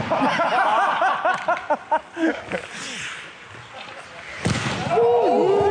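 Players' voices and shouts, with one sharp crack about three-quarters of the way through as a hockey stick shoots a small plastic ball.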